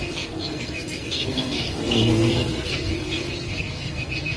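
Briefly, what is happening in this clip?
Small birds chirping over and over.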